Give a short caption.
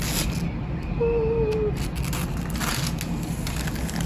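Protective paper sheet being pulled off a new MacBook Air's screen, rustling and crinkling several times.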